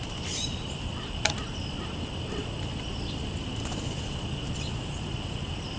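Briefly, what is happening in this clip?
Outdoor ambience of a steady high insect hum.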